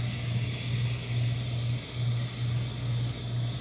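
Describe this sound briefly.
Tailor's hose-fed steam iron blowing steam: a loud, steady hiss that starts suddenly.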